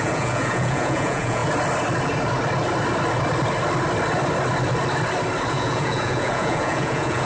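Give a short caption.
Loud, steady engine and airflow noise inside a military aircraft's cockpit in flight.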